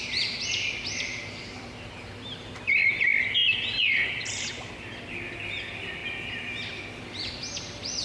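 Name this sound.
bird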